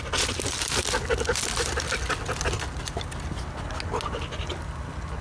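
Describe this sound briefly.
Two Turkish shepherd dogs panting and sniffing as they push through dry brush around a tree stump, with rustling and crackling of twigs and branches.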